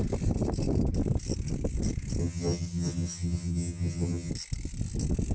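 Spinning fishing reel being cranked hard while a tope is played on a bent rod, giving a rapid run of fine clicks. Underneath runs a steady low rush of wind noise on the microphone.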